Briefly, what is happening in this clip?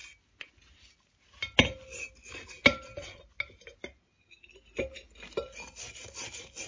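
A brush scrubbing a cast rotavator housing in a bowl of paraffin: fast, raspy back-and-forth strokes in bursts, with brief pauses. The scrubbing is busiest and loudest in the later part.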